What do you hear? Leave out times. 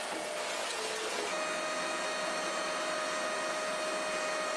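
3R 15-320 industrial shredder running as its cutters work into a refrigerator cabinet: steady grinding and crunching noise.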